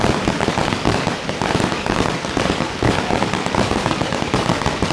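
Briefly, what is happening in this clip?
Fireworks display in a heavy barrage: shell bursts, bangs and crackles follow one another so closely that they merge into one continuous racket with no break.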